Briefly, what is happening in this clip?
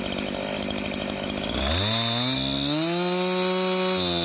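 Husqvarna 345 two-stroke chainsaw with a 20-inch bar cutting into a dead elm log. It idles.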